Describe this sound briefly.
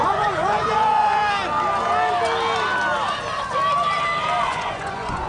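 Police motorcycle sirens sounding, several overlapping rising and falling wails.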